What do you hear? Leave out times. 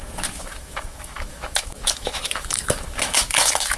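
Close-miked eating sounds: chewing with the mouth full, and wet squishing as fingers mix rice with curry.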